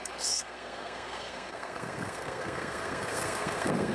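Rustling and footsteps through dry brush and grass, an uneven crunchy noise that grows louder over the second half, after a few short hissing rustles at the very start.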